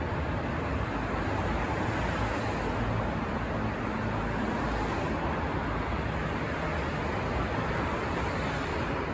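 Steady noise of road traffic echoing in a road tunnel, swelling a few times as vehicles pass.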